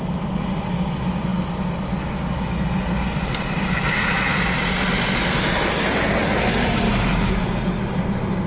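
A car driving past close by: its tyre noise on the slushy road swells, peaks about two thirds of the way in, then fades. A steady low hum runs underneath.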